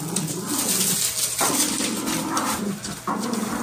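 Two small dogs vocalizing while playing together, in a few drawn-out low stretches lasting a second or so each.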